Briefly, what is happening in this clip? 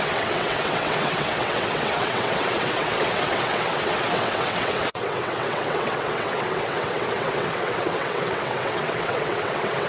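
A shallow, rocky mountain stream running fast over stones in small rapids: a steady rush of splashing water.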